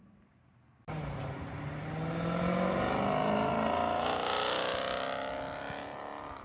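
Modern Dodge Challenger accelerating hard out of a turn, its engine note rising loudly, then easing as it pulls away. Before this, about half a second in, a faint car sound cuts off abruptly.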